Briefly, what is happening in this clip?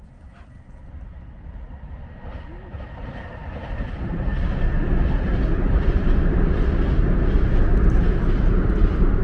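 Train passing nearby.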